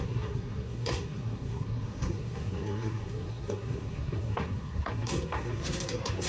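Restaurant kitchen at work: a steady low hum of ventilation under clatter and clinks of dishes, pans and utensils, with a denser run of clinks in the second half.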